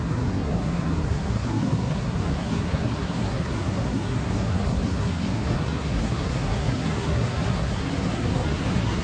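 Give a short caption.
Steady rushing roar of a waterfall and rapids, heavy in the low end.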